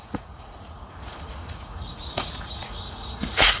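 A golf chip shot off a turf hitting mat: one sharp, loud click about three and a half seconds in, with a couple of faint taps before it over quiet outdoor background.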